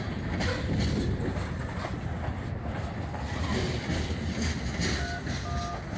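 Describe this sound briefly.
Norfolk Southern freight train rolling past.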